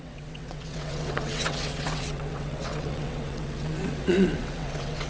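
Lecture-hall room tone: a steady low electrical hum, with faint rustling and a brief faint murmur about four seconds in.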